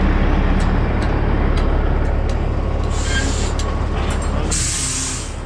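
Heavy diesel truck idling with a steady low rumble. Short hisses of air come from its air system about two and a half seconds in, and a longer one about four and a half seconds in.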